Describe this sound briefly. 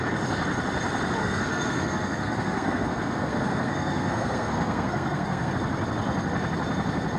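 Boeing CH-47 Chinook tandem-rotor helicopter running on the ground with both rotors turning: a loud, steady rotor and twin turboshaft engine noise, with a thin high whine above it.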